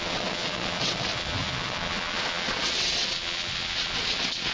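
Rough ocean surf breaking and foaming waves washing over a black pebble beach: a steady rushing hiss. One sharp click near the end.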